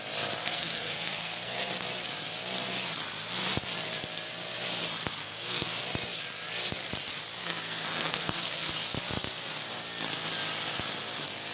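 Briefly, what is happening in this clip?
iPower EH40 four-stroke backpack brush cutter running with a nylon-line trimmer head while cutting weeds; the engine pitch rises and falls as the throttle is worked, with scattered sharp ticks.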